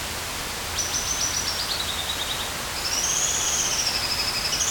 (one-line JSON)
{"title": "Hong Kong Trail Section, High West, Hong Kong - H006 Distance Post", "date": "2018-07-11 12:11:00", "description": "The sixth distance post in HK Trail, located at the north-northeast of High West, filled with trees and a lots of birds rest there . You can hear the unique calling of birds like Fire-breasted Flowerpecker or Yellow-browed warbler.\n港島徑第六個標距柱，位於西高山東北偏北，樹木繁盛，吸引不同雀鳥休息。你可以聽到如紅胸啄花鳥或黃眉柳鶯等的獨特叫聲，可算是鳥語花香。\n#Birds, #Bee, #Plane", "latitude": "22.27", "longitude": "114.14", "altitude": "365", "timezone": "Asia/Hong_Kong"}